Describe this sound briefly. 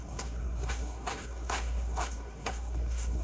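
A fork mashing and stirring softened butter in a stainless steel bowl: irregular soft scrapes and light clicks of the fork against the metal, over a steady low hum.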